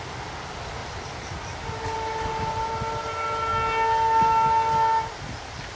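Diesel locomotive's horn sounding one long blast of about three seconds, swelling louder and cutting off sharply, over a low rumble.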